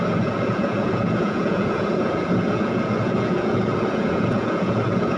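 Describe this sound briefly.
Cargo crane machinery running in a steady drone as it hoists a shipping container.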